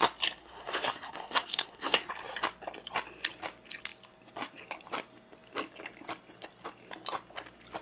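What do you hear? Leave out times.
A man chewing and crunching mouthfuls of rice and seasoned vegetable side dishes: a dense run of wet smacks and crunches.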